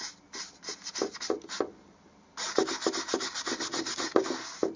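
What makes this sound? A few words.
paintbrush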